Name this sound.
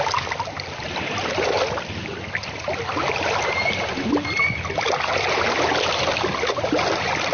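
waves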